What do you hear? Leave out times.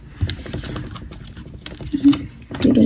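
Origami paper being folded and pressed down by hand: faint, scattered crinkles and small taps of the paper.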